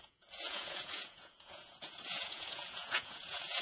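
Tissue paper and shredded paper filler in a cardboard subscription box crinkling as they are pulled back by hand, in bursts with a short pause just after the start.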